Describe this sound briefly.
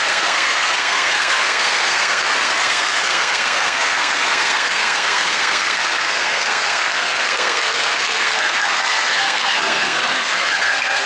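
Studio audience laughing and applauding steadily for a long stretch.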